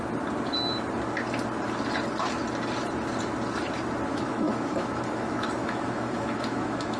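Pot of pasta water boiling steadily on an induction hob, with light scattered ticks. A sharp knock comes about a third of the way in, and two softer knocks follow near the middle.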